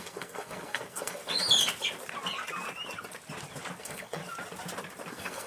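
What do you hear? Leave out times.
Pigeons flapping their wings as they take off and land, with a scatter of short clattering taps throughout. A few short bird calls stand out.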